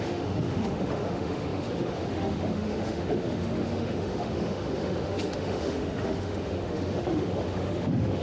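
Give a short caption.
Water slapping and lapping against the hull of a small fishing boat, with wind buffeting the microphone and a faint, steady low hum underneath.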